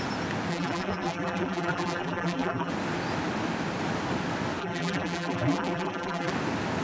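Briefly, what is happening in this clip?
Fast-flowing creek rushing steadily: an even, unbroken sound of running water that does not let up.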